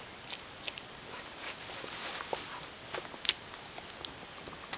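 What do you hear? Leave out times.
Shetland sheepdog gnawing a Busy Bone chew.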